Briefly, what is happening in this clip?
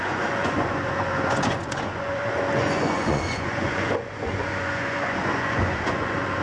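Firewood processor running.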